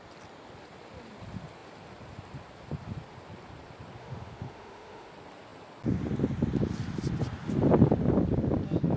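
Outdoor ambience: a faint steady hiss for about six seconds, then wind buffeting the microphone, starting suddenly and much louder, gusty and rumbling.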